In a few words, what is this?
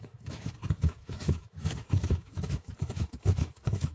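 screwdriver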